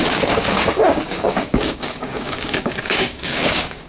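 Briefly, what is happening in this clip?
Wrapping paper rustling and crinkling in irregular bursts as a cardboard toy box is pulled out and handled, with a few sharp knocks of the box.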